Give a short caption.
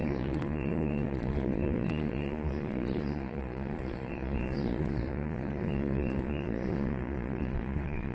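Steady low rumble of a four-engine jet airliner passing high overhead, with small birds chirping in short high notes throughout.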